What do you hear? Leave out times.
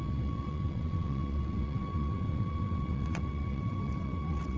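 Inside the cabin of a Boeing 737 MAX 8 climbing after takeoff: the steady low roar of the CFM LEAP-1B engines and the airflow, with a steady whine over it. Three faint clicks come through at intervals.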